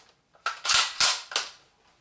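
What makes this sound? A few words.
airsoft rifle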